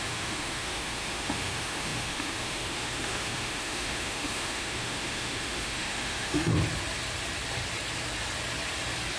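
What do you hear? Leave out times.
Pork bone pieces frying in oil in a wok, giving a steady sizzle.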